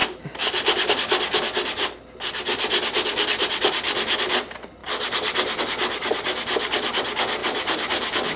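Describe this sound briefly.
Sandpaper rubbed by hand along the edge of a cedar strip in rapid back-and-forth strokes, in several runs with brief pauses between, taking material off a tight spot so the strip fits against its neighbour.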